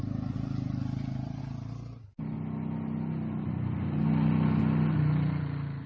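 Motorcycle engine running steadily at a distance as the bike rides along a dirt track. The sound breaks off at an edit about two seconds in, resumes, swells between four and five seconds in, then fades away.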